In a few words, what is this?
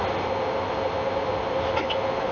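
workshop machine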